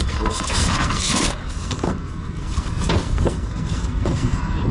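Packaging being handled: polystyrene foam inserts scraping and creaking, paper wrapping rustling and cardboard rubbing in a run of short scrapes and rustles, over a steady low rumble.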